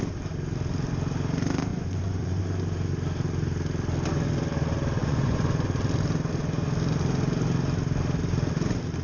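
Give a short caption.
Quarter midget race car's small single-cylinder engine running steadily at racing pace, heard from onboard, with a few short sharp knocks.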